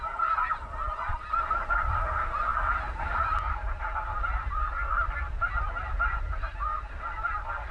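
A huge flock of snow geese calling in flight overhead: a continuous din of many overlapping high honks, with a low rumble underneath.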